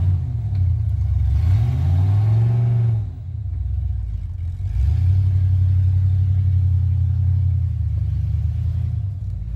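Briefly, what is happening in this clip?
8.4-litre big-block V8 of an off-road buggy revving hard in repeated surges while it climbs out of a deep mud rut, its pitch rising and falling.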